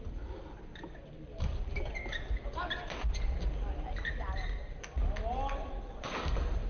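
Badminton players' footsteps thudding on the court floor in a large, echoing sports hall, with a sharp crack about three seconds in and another near the end, and short voice calls in between.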